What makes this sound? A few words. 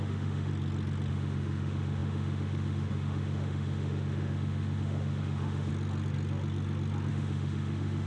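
aircraft engine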